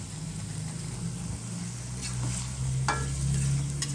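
Chicken gizzards in chilli balado paste sizzling in a wok as the sauce cooks down, stirred with a metal ladle that clicks sharply against the pan about three and four seconds in.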